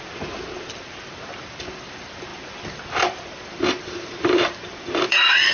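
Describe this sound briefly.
Metal chopsticks clinking and scraping against a bowl while eating noodles. Scattered light clicks.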